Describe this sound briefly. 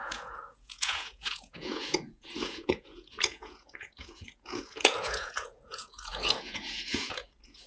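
Close-miked mouth sounds of biting into and chewing macarons: the crisp shells crunching and being chewed, with many short, irregular clicks.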